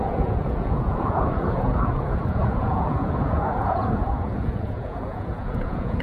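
Military fighter jet's engines on landing approach, heard from the ground as a steady rumble with no distinct tones.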